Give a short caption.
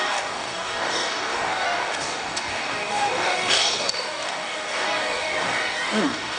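Restaurant dining-room hubbub.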